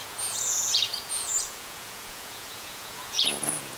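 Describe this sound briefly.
Hummingbird calling at a feeder: sharp high chirps and several quick downward-sliding squeaks in a few bursts.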